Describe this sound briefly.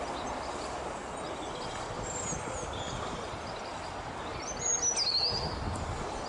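Outdoor ambience.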